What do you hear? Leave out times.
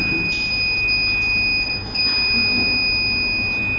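Built-in buzzer of a CNB512P wave-to-open touchless exit button sounding a steady high beep each time a hand is waved past its sensor.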